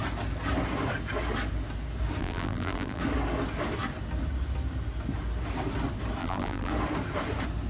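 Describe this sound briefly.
Pressure washer jet spraying water onto a car's wheel and tyre, over a steady low hum from the washer's pump.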